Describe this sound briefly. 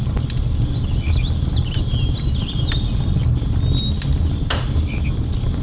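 Wood campfire crackling.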